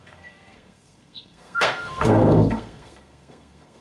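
Handling noise from a handheld microphone as it is passed from one person to another. There is a sharp click a little under two seconds in, then a loud, low thump and rustle about half a second later.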